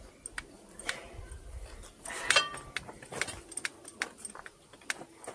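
Metal tools and parts clinking and tapping in irregular short knocks, with one louder clank a little under halfway through that rings briefly.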